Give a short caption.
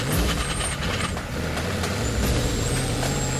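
Twin-turbo Nissan VK56 5.6-litre V8 in a Z31 300ZX pulling hard under acceleration.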